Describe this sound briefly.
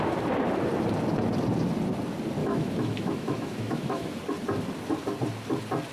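Steady rain falling on open water.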